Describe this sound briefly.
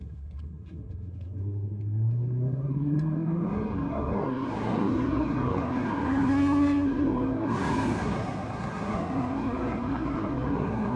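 2020 Mustang GT's 5.0-litre V8 through a straight-piped MBRP cat-back exhaust, revving.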